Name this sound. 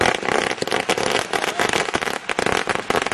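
firecrackers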